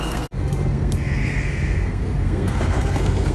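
City street traffic noise: a steady hum of vehicles with a low engine drone. The sound drops out briefly about half a second in.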